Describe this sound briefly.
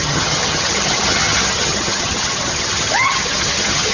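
Steady rush of a waterfall pouring over rock close by, with a few short shouts.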